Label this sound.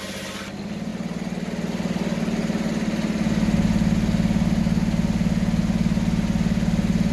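sawmill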